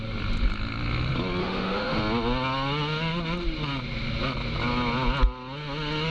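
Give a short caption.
Mountain bike's knobbly tyres humming on asphalt at speed, a buzzing drone that rises and falls in pitch as the speed changes, with a steady hiss of wind and road noise.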